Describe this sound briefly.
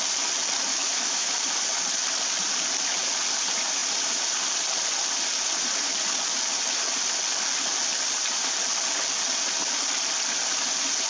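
Small waterfall spilling as thin streams off an overhanging rock ledge, splashing into a shallow puddle and onto the ground below. A steady, even splashing hiss with no change.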